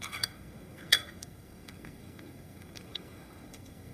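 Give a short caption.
A small screwdriver scraping and clicking against screws and the metal housing of a dismantled IKEA timer during reassembly: irregular light scrapes and sharp ticks, with a few louder clicks spread through.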